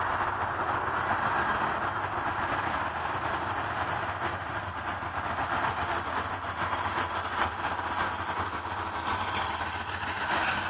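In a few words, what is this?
freight train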